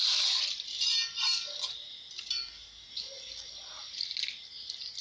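Dry rice grains poured into a stainless steel bowl with a brief rushing hiss, then rice being swished by hand in water, with small splashes and clinks against the metal bowl.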